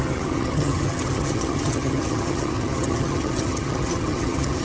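Paper trading cards being handled by hand, sliding and flicking against one another as a stack is fanned through, with a soft tap about a second in, over a steady low hum.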